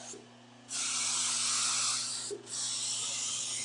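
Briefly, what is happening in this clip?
Finish being sprayed in hissing bursts: three quick spurts.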